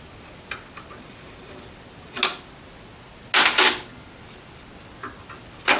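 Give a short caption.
A handful of separate metallic clicks and clanks as bar clamps and a metal level are worked against the metal top of a table saw.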